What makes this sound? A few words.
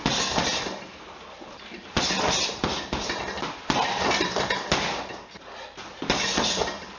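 punching bag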